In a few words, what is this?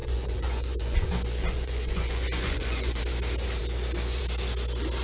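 pouring sand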